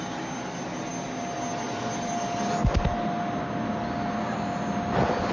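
Vacuum cleaner running on carpet, a steady motor noise with a thin whine, broken by sharp knocks: three in quick succession about halfway through and two more near the end.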